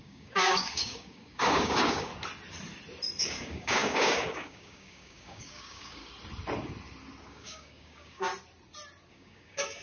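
Bus horns sounding in a run of short, loud blasts over the low rumble of bus engines, the loudest blasts in the first half and a few shorter ones near the end.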